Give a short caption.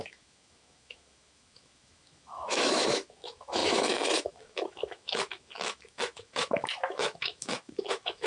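Close-miked eating of ramyun noodles.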